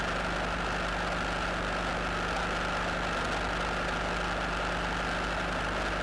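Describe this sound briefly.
Steady engine drone and road noise of a vehicle cruising at motorway speed, picked up by a camera mounted on the vehicle. A constant high-pitched whine runs over it, with no change in speed or pitch.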